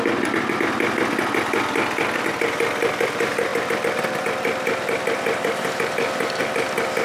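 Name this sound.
scooter engine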